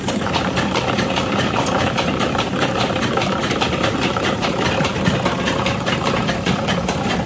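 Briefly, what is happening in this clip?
Mustard-oil expeller machine running steadily as it presses mustard seed, a continuous mechanical drone with a fast, even rattle.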